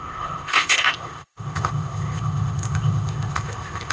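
A short burst of metallic clinks and rattles about half a second in, from parts and tools being handled while the cooling fan is fitted in the engine bay, then a steady low hum with scattered light ticks.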